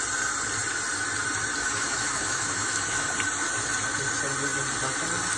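Water from a sink faucet running steadily, streaming over a hen's back and splashing into a utility sink.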